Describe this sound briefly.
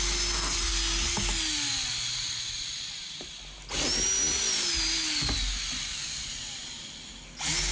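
Cordless drill drilling three holes through a plywood kick panel for push clips. Each run spins up, holds.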